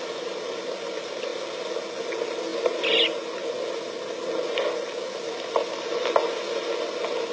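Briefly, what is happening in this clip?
Steady hiss and crackle of an old 1960s film soundtrack, with scattered clicks.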